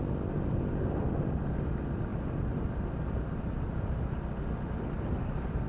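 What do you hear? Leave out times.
Motorcycle ride with steady wind rush on the microphone over the bike's running engine.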